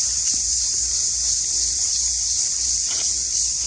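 Steady, high-pitched chorus of insects droning without a break.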